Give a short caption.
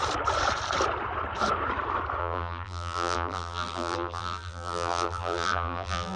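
Shallow river water splashing and sloshing as a man wades through it with heavy steps, uneven and continuous.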